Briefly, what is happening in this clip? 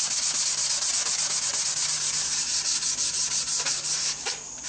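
Hand-rubbing a shellac-and-pumice-coated teak panel with a fine abrasive: quick, steady back-and-forth scratchy strokes, knocking down the set shellac before more coats.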